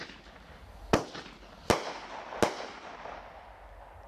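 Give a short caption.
World Class Fireworks 'Loyal to None' 500-gram firework cake firing.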